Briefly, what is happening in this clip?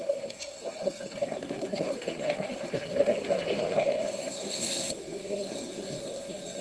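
Scuba regulator breathing recorded underwater through a camera housing.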